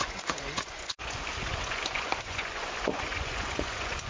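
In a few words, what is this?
frying oil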